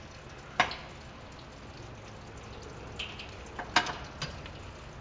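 Sharp metallic clicks and clatter as a steel transmission vacuum-modulator line and its fitting are handled and worked loose: three loud clicks, about half a second in, about three and a half seconds in and near the end, with lighter ticks between, over a steady hiss.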